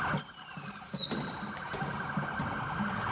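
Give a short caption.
Police sirens wailing, the pitch sweeping slowly down and back up, over street crowd noise.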